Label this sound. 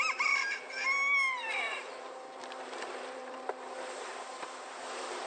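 rooster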